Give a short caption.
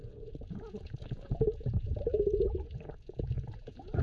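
Muffled underwater water noise picked up through a camera's waterproof housing: water swishing and gurgling in uneven surges.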